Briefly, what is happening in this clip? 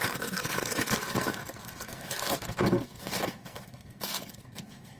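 Thin plastic grocery bags rustling and crinkling as food is unpacked, with scattered short knocks and clicks of packages being handled and set down.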